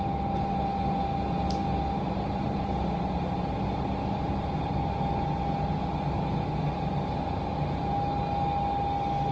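Steady room background hum: a low drone with a constant high whine on top, unchanging throughout, and one faint click about one and a half seconds in.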